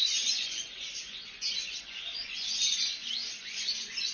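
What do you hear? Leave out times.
Many small cage birds chirping together in a dense, continuous twittering.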